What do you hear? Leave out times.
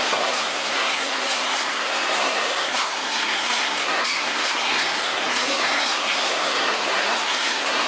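Powder packaging machine running: a steady mechanical clatter of many fine, dense clicks.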